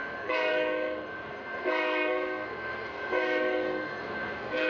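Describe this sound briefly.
Union Pacific maintenance-of-way locomotive's multi-chime air horn.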